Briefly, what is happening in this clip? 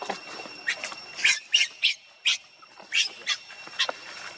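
A baby macaque gives a rapid string of short, high-pitched squeals, about a dozen, as its mother grabs and pulls at it.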